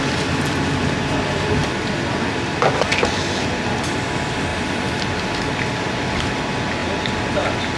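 Steady room hum of a convenience store's ventilation and coolers. A short cluster of clicks and rustles comes about two and a half seconds in, and a few faint ticks come later, as instant-noodle cups and packets are handled.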